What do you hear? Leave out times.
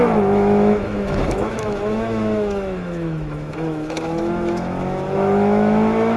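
Lotus sports car's engine heard from on board under hard acceleration, starting just after a brief silence.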